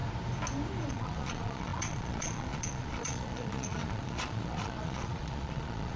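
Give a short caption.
Irregular light metallic clicks and clinks of hand tools and small bike parts being handled.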